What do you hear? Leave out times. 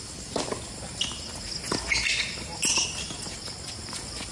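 Tennis serve.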